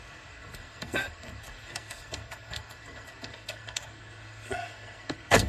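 Hand work on a steering column mounting nut under a truck's dash: scattered light metallic clicks and taps, with one loud knock about five seconds in.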